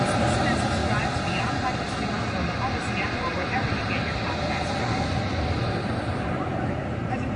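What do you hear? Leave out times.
Talk from a car radio, heard inside the cabin of a car travelling at freeway speed, over steady road and engine noise.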